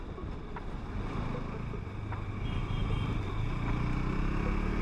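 KTM RC 200's single-cylinder engine running under way; about three seconds in its pitch starts climbing as the bike accelerates.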